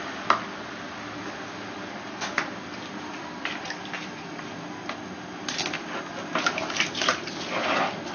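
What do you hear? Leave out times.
Water splashing and sloshing in a plastic basin as a dead snake is coiled into it and handled.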